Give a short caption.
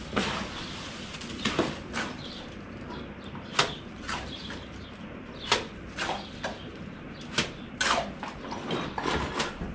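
A series of sharp knocks and taps.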